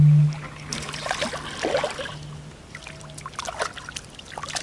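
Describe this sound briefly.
A small rudd splashing at the lake surface as it is reeled in on a float rod.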